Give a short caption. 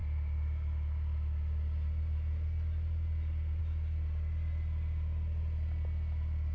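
Engine of a lifted Jeep running at low, steady revs as it crawls slowly up a steep rutted off-road climb: a continuous low rumble.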